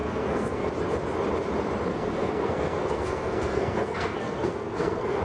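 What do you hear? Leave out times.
Inside a moving metro train car: the steady, loud rumble of the running train, with a few faint clicks from the wheels on the rails.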